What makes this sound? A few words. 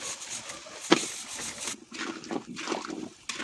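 boiling syrup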